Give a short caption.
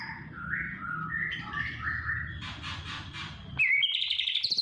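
Greater green leafbird (cucak ijo) singing loudly: long runs of varied whistles, chirps and chattering notes, broken by short pauses. A low hum lies under some stretches.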